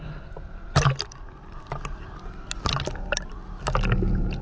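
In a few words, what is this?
underwater water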